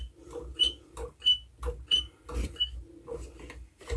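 Primer bulb on a Homelite gas chainsaw being pumped by thumb, a faint click and short squeak with each press, about one press every two-thirds of a second. The bulb is being tested to see if it primes; the owner guesses the fuel lines have been fitted the wrong way round on the carburettor.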